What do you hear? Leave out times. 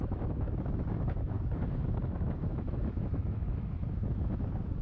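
Wind rushing over the microphone on a moving motor scooter, over the hum of the scooter's engine and street traffic.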